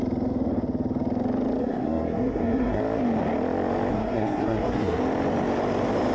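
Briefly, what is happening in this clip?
Suzuki DR-Z400S single-cylinder four-stroke engine running steadily while riding.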